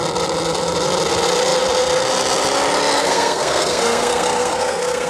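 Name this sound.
motor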